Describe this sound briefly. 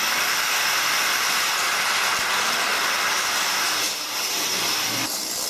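A long chain of dominoes toppling: a dense, hissing clatter that swells and eases as whole picture fields go down.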